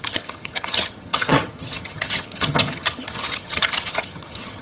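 Foil trading-card booster packs crinkling in the hands and a wrapper being torn open: a run of irregular sharp crackles, with one louder crackle about one and a half seconds in.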